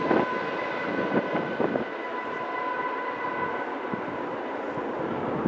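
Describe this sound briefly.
Freight train moving away, with the rumble of its trailing GE ET44AC diesel locomotive and the steel wheels on the rails fading. Scattered sharp wheel-and-rail clicks and a few faint steady high tones run through it.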